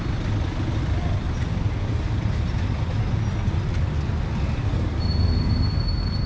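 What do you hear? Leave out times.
Steady rumble of street traffic.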